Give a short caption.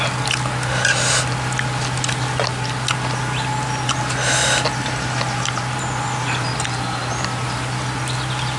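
Close-up eating sounds: crisp deep-fried mackerel and lettuce being chewed and crunched, with many short clicks and smacks and a spoon tapping the plate. A steady low hum runs underneath.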